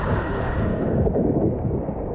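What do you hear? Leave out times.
Water rushing and splashing around an inflatable raft as it slides down a rafting water slide, picked up close by a chest-mounted camera.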